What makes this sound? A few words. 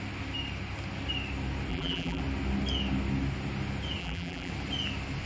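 animal call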